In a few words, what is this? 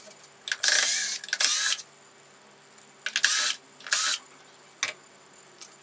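power drill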